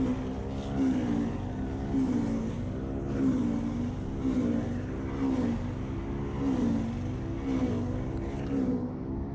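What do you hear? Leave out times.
A small engine running fast.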